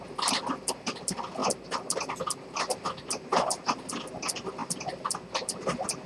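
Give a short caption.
Dent detent-escapement pocket watch movement ticking, a rapid, even run of sharp ticks picked up close over a rough background hiss.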